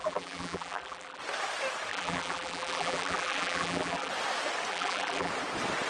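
Steady rushing noise of kayak paddles splashing through pool water, mixed with wind on the microphone, growing louder about one and a half seconds in.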